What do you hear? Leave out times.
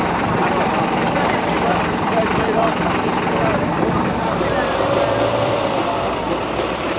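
A bus engine running steadily, with people talking over it.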